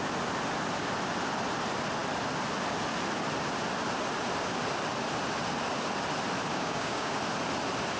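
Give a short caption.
Loud, steady rushing roar of a whitewater rapid pouring over a rock ledge into a foaming hole.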